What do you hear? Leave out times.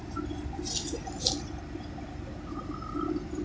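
Combine harvester running with a steady low hum, with a few short crackling rustles on top.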